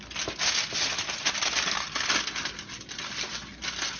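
Sheet of Reynolds Wrap aluminum foil crinkling and crackling as it is handled and pressed over a pizza pan.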